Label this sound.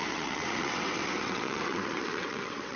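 backhoe loader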